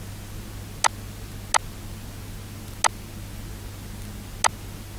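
Four sharp single computer mouse clicks at uneven intervals over a faint steady low hum.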